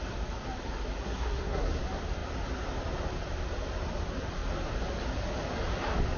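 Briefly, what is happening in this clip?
Log flume lift hill running.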